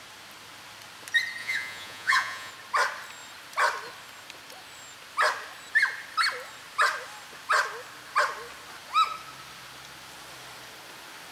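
A dog barking about a dozen times, in short sharp barks spaced half a second to a second apart, starting about a second in and stopping near the end.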